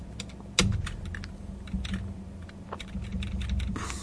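Computer keyboard being typed on: faint, irregular key clicks, with one louder keystroke a little under a second in, over a low steady hum.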